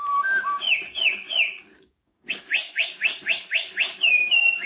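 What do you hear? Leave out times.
Sound-activated electric toy bird playing recorded birdsong through its small speaker.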